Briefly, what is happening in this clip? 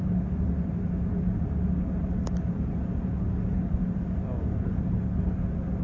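A sailing yacht's inboard engine running steadily at low revs while it manoeuvres under power to berth, a constant hum.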